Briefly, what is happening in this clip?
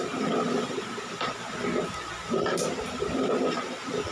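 Close-miked eating sounds: wet chewing and mouth noises come in several bouts, with a few sharp clicks, as rice and salted fish are eaten by hand.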